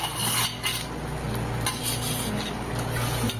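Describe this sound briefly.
Perforated steel spoon scraping and clinking against a steel plate as fried bori and chopped coriander leaves are pushed off into a pan of curry.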